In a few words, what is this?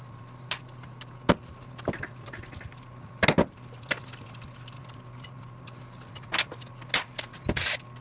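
ratchet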